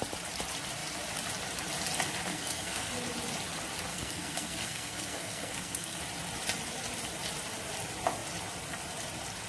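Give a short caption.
Sliced onions sizzling steadily in hot oil in a kadhai, in the early stage of being fried until crisp. Now and then the steel slotted spoon stirring them gives a sharp click against the pan.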